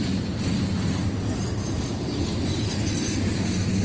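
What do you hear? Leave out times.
Freight cars of a CN freight train rolling past.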